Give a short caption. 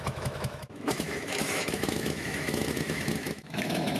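A quick succession of short clips of motorcycle engines starting and running, the sound changing abruptly at each cut.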